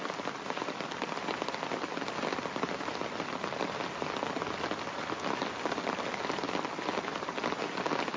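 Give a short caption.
Steady rain falling, a dense, even patter of many drops.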